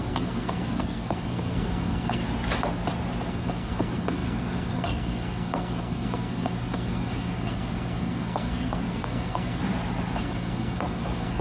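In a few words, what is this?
knife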